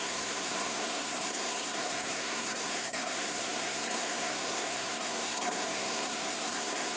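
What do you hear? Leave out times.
Hardinge GX-1000 CNC vertical machining centre running without cutting.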